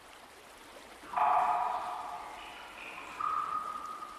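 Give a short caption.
Sound-designed logo intro: a soft, steady watery hiss.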